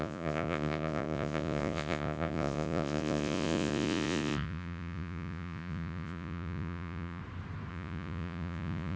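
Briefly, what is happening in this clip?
BMW M2's turbocharged straight-six accelerating hard.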